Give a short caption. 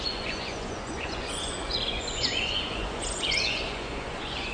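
A chorus of songbirds singing together, a steady stream of high chirps and trills.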